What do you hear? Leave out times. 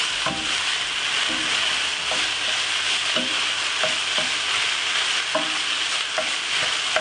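Minced beef with onions sizzling steadily as it browns in a frying pan, stirred with a wooden spoon that knocks and scrapes against the pan at irregular moments.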